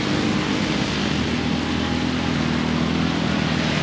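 Road traffic passing close by: a steady rush of tyres and engines, with a vehicle's engine hum growing stronger through the second half.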